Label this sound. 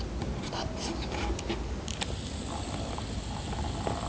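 room tone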